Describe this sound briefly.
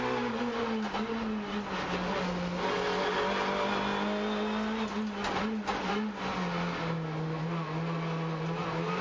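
Race car engines at hill-climb speed. First a Ford saloon rally car revs up and down as it rounds a hairpin.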